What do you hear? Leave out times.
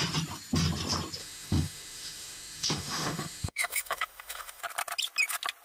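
Scissors scratching and snipping through packing tape on a cardboard box.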